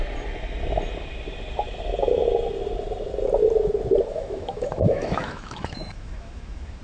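Air bubbles burbling around an underwater camera, muffled by the water, with a wavering pitch. About five seconds in there is a sharp knock and a brief splash as the camera breaks the water's surface.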